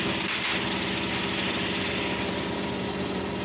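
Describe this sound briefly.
A steady machine hum.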